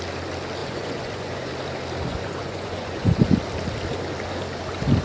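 Shallow stream running over a rocky bed, a steady rush of water. A few short low bumps come about three seconds in and again near the end.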